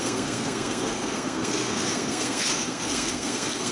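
Steady low rumbling room noise, with a short crinkle of a plastic-wrapped clothing packet being handled about two and a half seconds in.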